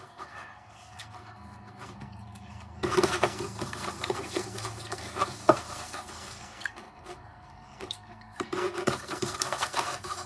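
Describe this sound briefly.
Close handling noises from a lollipop and its candy dip packet: rubbing and scraping, with a few sharp clicks.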